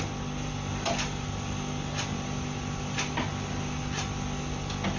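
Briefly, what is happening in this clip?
Front-loading washing machine running quietly.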